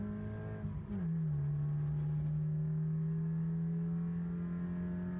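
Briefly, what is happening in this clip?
Race car engine heard from inside the car under hard acceleration. Its pitch climbs slowly through the gears.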